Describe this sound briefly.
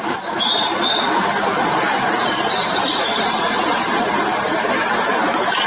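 Songbirds singing short, high, chirping phrases over a steady outdoor hiss.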